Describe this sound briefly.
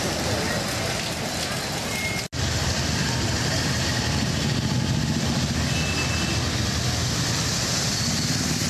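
Steady noise of traffic on a flooded, rain-soaked road: tyres hissing and splashing through standing water and vehicle engines running, broken by a few brief dropouts.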